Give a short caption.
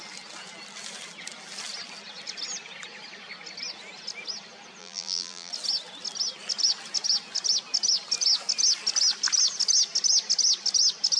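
A bluethroat singing: varied high phrases.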